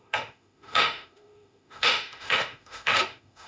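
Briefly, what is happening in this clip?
Kitchen knife slicing garlic cloves on a plastic cutting board.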